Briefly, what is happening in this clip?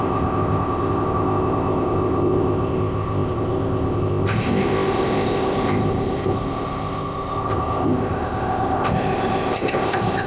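Tsugami MA-3H CNC horizontal machining center running with a steady hum from its pumps and drives.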